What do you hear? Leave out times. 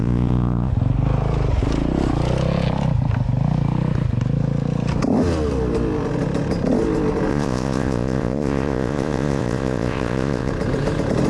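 Dirt bike engines running and revving, the pitch swinging up and down again and again.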